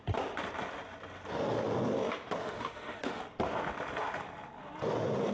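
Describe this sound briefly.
Skateboard wheels rolling over brick pavers and concrete, with stretches of grinding noise against a concrete ledge. Sharp clacks and smacks of the board hitting the ground and the ledge come throughout, several of them loud.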